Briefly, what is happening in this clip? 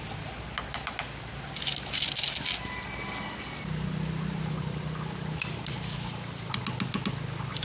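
A small hammer tapping river pebbles into wet cement mortar, in quick runs of four or five light taps repeated many times, with stones clinking. A steady high insect trill runs underneath.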